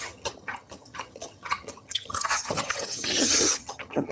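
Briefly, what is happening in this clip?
Close-miked chewing and crunching of food: a steady, quick run of crisp bites and chews.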